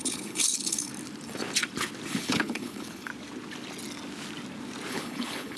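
Boat motor running steadily, with several brief splashes as a hooked lake trout thrashes at the surface and is grabbed by hand.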